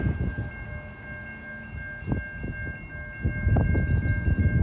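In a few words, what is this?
train horn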